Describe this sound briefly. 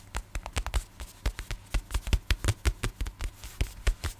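Close-miked ASMR tapping and scratching on a black rectangular object.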